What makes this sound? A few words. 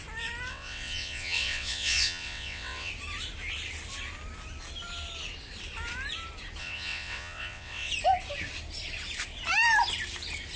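cat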